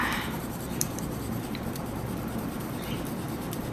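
An oil pastel stick scribbled back and forth on paper: a faint, dry scratching, a little louder in the first half second.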